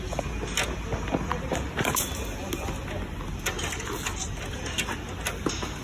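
A single sharp crack about one and a half seconds in, the impact of a cricket ball in net practice, with a few fainter knocks around it over steady outdoor background noise.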